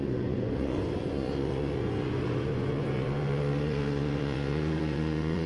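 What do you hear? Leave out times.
Motorcycle engine running under way, its pitch rising and falling with the throttle.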